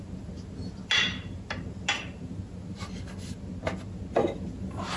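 Wooden toy animal figures being handled and set down by a wooden toy ark: about five light wooden clicks and knocks, the sharpest about a second in.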